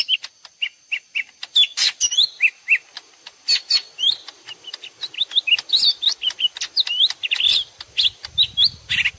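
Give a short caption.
Two cucak ijo mini (small green leafbirds) calling back and forth in a rapid, dense run of chirps, clicks and short quick-gliding whistles, as if fighting. This is a lure recording mixed for trapping the birds.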